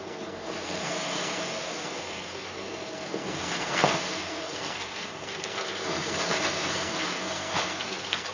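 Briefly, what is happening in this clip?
Shark upright vacuum running over carpet, its brushroll head sucking up a scattered mess of debris in back-and-forth passes.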